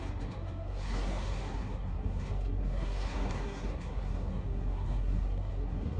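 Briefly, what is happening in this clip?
Freight train rolling slowly past: wagon wheels clatter and click over the rail joints over a steady low rumble.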